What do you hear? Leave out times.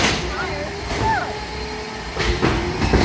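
Beetleweight combat robot's electric motors whining, their pitch rising and falling as the robot drives.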